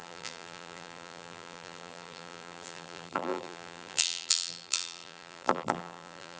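Long metal file-cabinet hanging-file bar knocking and clanking: one knock about three and a half seconds in, then three sharp clacks in quick succession, then two more knocks close together, some ringing briefly.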